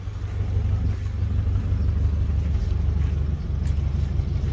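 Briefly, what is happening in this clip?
Owner-type jeep's engine idling steadily, a constant low note with nothing rising or falling.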